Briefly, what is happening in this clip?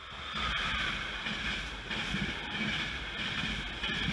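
Passenger train passing through a station at speed.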